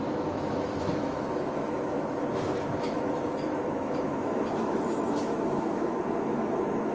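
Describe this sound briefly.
Interior running noise of a Frankfurt Pt-type tram car in motion, a steady rumble and rattle from the passenger compartment.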